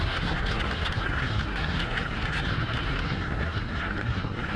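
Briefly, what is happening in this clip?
Wind rushing over the microphone of a motorcycle at steady cruising speed, with the Suzuki SV1000S's V-twin engine running underneath. The level holds steady throughout.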